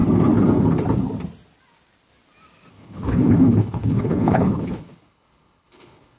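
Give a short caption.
Subaru Sambar van's rear sliding door sliding along its track.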